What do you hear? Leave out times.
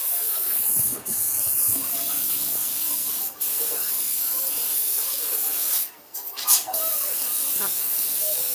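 Air spray gun hissing as it sprays paint onto a motorcycle fairing.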